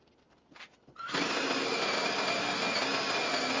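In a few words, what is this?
drill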